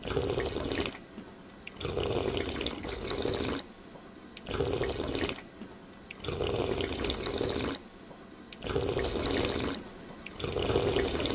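Water running or trickling in short spells, six of them, each about a second long, with silent gaps between.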